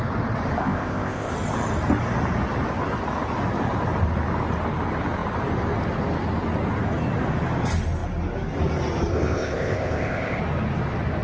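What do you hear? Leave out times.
City street traffic noise: double-decker bus engines running close by and passing vehicles, a steady low hum under a constant wash of road noise.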